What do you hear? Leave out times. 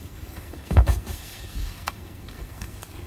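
Plastic side frame of a caravan window blind being worked loose by hand and screwdriver.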